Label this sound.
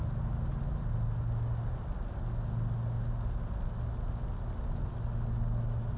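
engine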